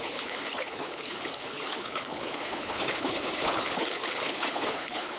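Torrential wind-driven rain pouring down, a dense steady rush with many small sharp hits of drops striking surfaces.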